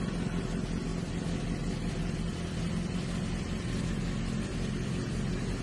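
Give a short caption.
2020 Honda CB1000R's inline-four engine idling steadily through an aftermarket Akrapovič-style stainless slip-on muffler with a carbon tip.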